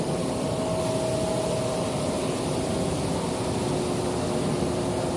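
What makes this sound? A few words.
machinery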